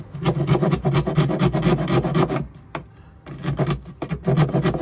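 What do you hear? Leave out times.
Hand file rasping against the edge of an RV's house-battery compartment in about five spells of quick back-and-forth strokes, with short pauses between. The material is being filed down to give clearance for the battery posts.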